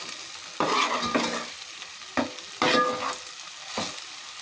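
Perforated metal spoon stirring and scraping coconut masala and onion paste frying in oil in an aluminium pot, with a faint sizzle underneath. The spoon knocks against the pot about five times, some knocks ringing briefly.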